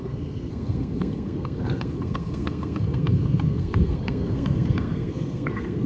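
Tennis ball bounced again and again on a hard court before a serve: a run of sharp bounces, about two to three a second, over a steady low rumble.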